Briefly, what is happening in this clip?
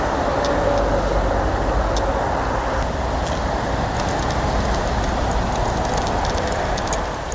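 Steady rush of motorway traffic passing below, swelling as heavier vehicles go by, with a deep rumble underneath.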